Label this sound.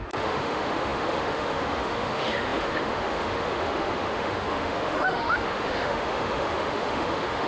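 stream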